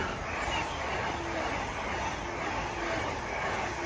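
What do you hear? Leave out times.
Amtrak Northeast Regional passenger train passing at speed.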